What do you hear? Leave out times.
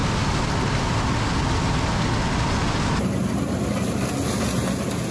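Combine harvester running through a corn field, heard close to its corn head as the stalk stompers flatten the stalks: a steady, loud machine noise with a low rumble.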